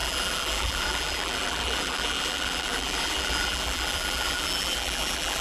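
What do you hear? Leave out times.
Tineco Floor One S3 cordless floor washer running steadily with its motor whine, sucking up hair on a tiled floor in auto mode, which raises the suction when it detects dirt.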